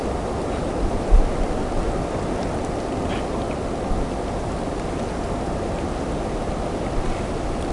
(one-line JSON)
{"title": "neoscenes: coming down scree slope", "date": "2009-06-20 17:05:00", "latitude": "38.82", "longitude": "-107.30", "altitude": "2598", "timezone": "US/Mountain"}